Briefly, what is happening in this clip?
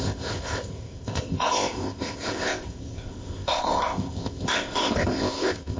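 Kitchen knife cutting boiled meat into chunks on a plastic cutting board: irregular knocks of the blade on the board, mixed with short scrapes.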